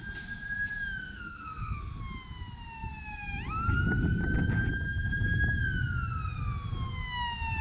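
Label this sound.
siren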